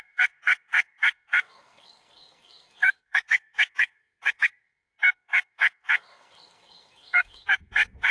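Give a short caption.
Turkey yelps on a diaphragm mouth call.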